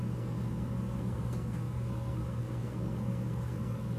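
A steady low hum with a faint even hiss: background room noise, with no other distinct sound.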